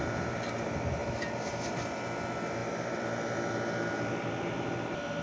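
Air-conditioner outdoor condensing unit running: a steady fan and compressor hum with a few constant tones, and a few faint ticks about one and a half seconds in.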